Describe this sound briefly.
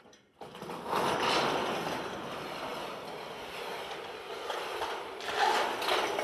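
A long ribbed steel roofing panel hauled up by rope, scraping and rattling as it slides up metal ladders onto the roof, with repeated sharp clanks.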